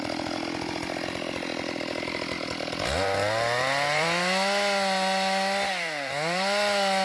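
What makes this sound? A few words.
chainsaw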